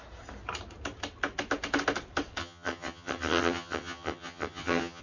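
Absima Sherpa RC scale crawler making rapid, irregular clicking and clattering as its tyres and chassis knock on wooden boards while it crawls off a sloped board onto a plank ledge. The clicks start about half a second in and stop just before the end.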